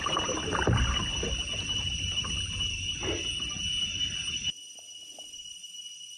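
Kayak paddle strokes in lake water, with a knock of the paddle about a second in, under a continuous high whistle of a few steady tones whose cause is unknown. The paddling noise stops abruptly near the end and the whistle carries on alone.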